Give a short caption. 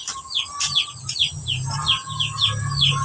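Chickens clucking softly over continuous high, rapid chirping, with a few sharp knocks along the way.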